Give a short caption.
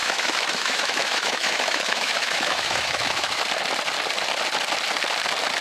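Water from a pond-aeration pump jet falling back into an open hole in the pond ice, a steady splashing on the water surface that churns it to keep it oxygenated under the ice.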